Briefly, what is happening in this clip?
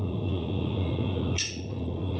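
Flip-top petrol lighter being worked between lightings.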